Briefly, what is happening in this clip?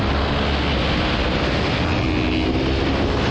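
Kawasaki Ninja 400 parallel-twin engine pulling at speed under heavy wind buffeting on the microphone. The engine note rises and falls several times as the rider accelerates and eases off the throttle.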